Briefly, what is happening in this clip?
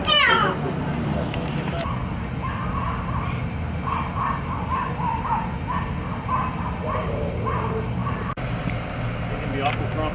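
Kitten trapped in a sewer drain, crying.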